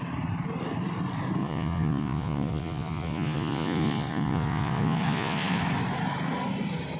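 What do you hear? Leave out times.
Road traffic.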